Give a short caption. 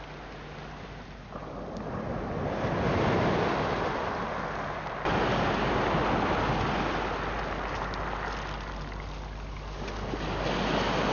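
Sea waves breaking and washing up a shingle beach over the pebbles.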